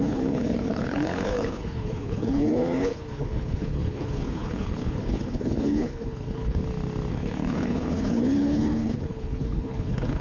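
2015 KTM 250 XC's single-cylinder two-stroke engine revving in repeated short bursts of throttle, its pitch climbing steeply about five times and dropping back between, over a constant low rumble of riding.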